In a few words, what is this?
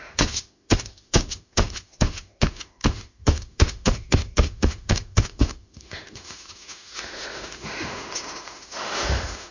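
VHS cassette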